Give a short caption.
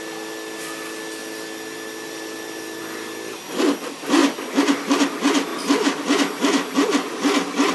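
MakerBot Replicator Mini 3D printer at work.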